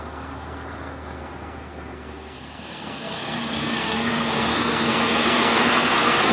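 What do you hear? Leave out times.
Heavy diesel trucks running on a dirt road.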